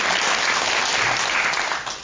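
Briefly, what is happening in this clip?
Studio audience applauding a correct answer.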